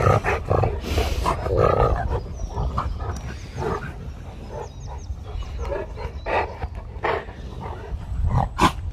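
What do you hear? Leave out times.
Dogue de Bordeaux dogs panting, snuffling and grunting as they play over a toy.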